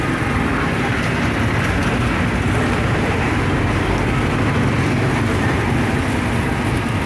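Road traffic passing close by: a steady low rumble of vehicles.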